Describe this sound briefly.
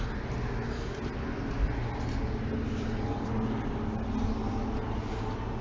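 Steady low rumble of urban outdoor background noise, with faint voices now and then.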